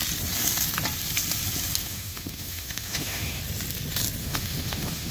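Thick bone-in cowboy ribeye steaks searing on hot grill grates over charcoal, sizzling steadily with frequent sharp pops and crackles.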